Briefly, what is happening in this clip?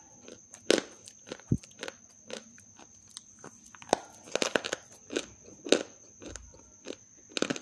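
Half-roasted grey clay (gachi) crunching as fingers press and crush chunks of it in a plastic bowl.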